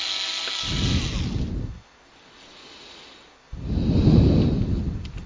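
Cordless electric screwdriver whirring for about a second and a half, then winding down, as it backs a screw out of a laptop motherboard. Two low rushes of noise follow, the louder one about four and a half seconds in.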